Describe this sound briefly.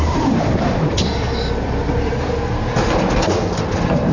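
Front-loader garbage truck's diesel engine and hydraulics working as the forks set an emptied dumpster back down.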